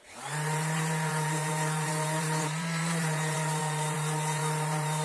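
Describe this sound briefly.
Electric random orbital sander running steadily as it sands small wooden boards, a constant whirring hum.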